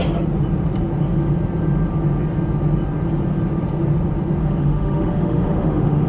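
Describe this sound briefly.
Steady low hum and rumble of an airliner's jet engines heard from inside the passenger cabin.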